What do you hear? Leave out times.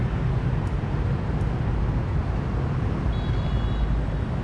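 Steady rumble of city road traffic, with short vehicle horn toots several times.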